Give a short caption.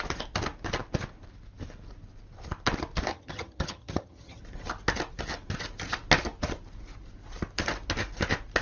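A deck of oracle cards being shuffled by hand: a string of quick card flicks and clicks.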